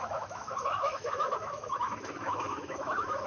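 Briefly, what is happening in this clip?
A large group of guinea pigs squeaking and chattering together without a break, many overlapping short calls, with light clicks mixed in.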